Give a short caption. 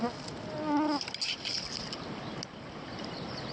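Mosquitoes buzzing steadily around, a continuous insect hum through the whole stretch.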